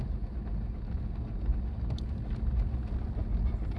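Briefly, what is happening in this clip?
A truck or SUV driving slowly over a rutted dirt track, heard from inside the cab.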